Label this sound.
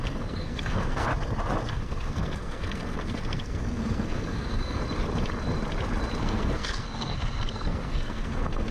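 mountain bike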